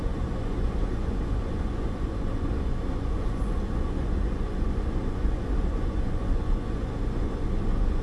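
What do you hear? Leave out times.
Road and engine noise inside a moving car's cabin.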